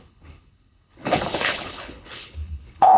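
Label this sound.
car door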